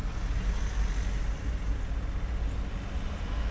cologne, holzmarkt, rheinuferstr, im verkehr
soundmap: köln/ nrw
verkehrsgeräusche im fahrzeug, im dichten nachmittags verkehr auf der rheinuferstr, parallel fahrt zu baustelle rheinauhafen
project: social ambiences/ listen to the people - in & outdoor nearfield
8 June 2008, 11:53